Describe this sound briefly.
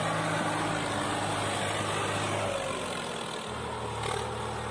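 Sonalika DI 47 RX tractor's diesel engine running steadily under load as it hauls a heavily loaded trailer through sand. The engine note wavers.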